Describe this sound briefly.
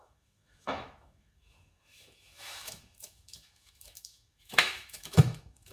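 Intermittent knocks, clinks and scrapes of metal as the aluminium cylinder head of a Toyota 2AZ engine is handled and settled on the block, with quieter handling noise between them.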